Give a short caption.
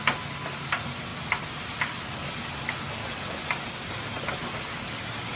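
A band sawmill running.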